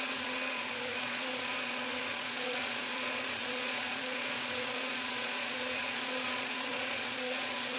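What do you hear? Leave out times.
A PA1070V3 Z300 CNC milling machine's spindle running at high speed with a steady whine during thread milling.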